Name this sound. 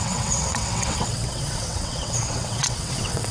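insects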